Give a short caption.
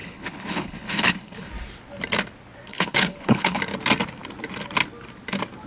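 Irregular clicks and clacks of a hard plastic Hot Wheels playset and a die-cast toy car being handled, parts knocking and snapping against each other.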